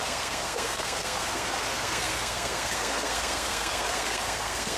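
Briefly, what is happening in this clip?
Shallow, fast riffle of a trout stream rushing steadily over stones.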